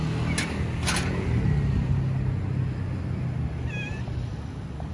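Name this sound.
cat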